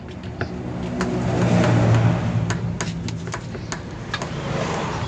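An engine hum that swells to its loudest about one and a half seconds in and fades away, over scattered irregular clicks and taps of a screwdriver and plastic washing-machine parts being handled.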